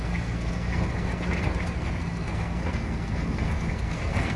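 UAZ off-road vehicle's engine running steadily under way, a loud low drone heard from inside the cabin.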